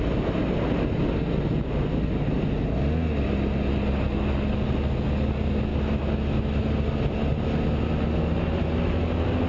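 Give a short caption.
BMW F650GS motorcycle engine running on the move, under a steady rush of wind on the microphone.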